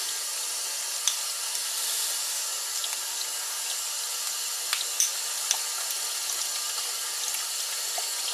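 Steady hiss of water running from a sink tap, with a few light clicks from handling on the cutting board.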